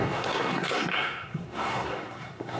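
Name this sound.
frozen berries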